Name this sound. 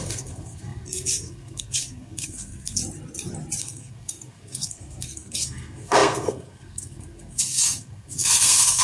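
floral foam cutting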